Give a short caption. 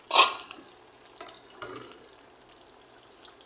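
Whole fish frying in oil in a pan, a faint steady sizzle with a few light knocks.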